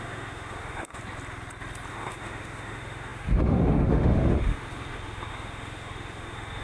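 Steady low hum of a running engine, with a loud rumbling burst about three seconds in that lasts just over a second.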